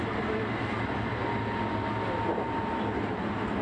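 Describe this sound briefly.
Meitetsu electric train running along the track, heard from the driver's cab: a steady rumble of wheels on rail.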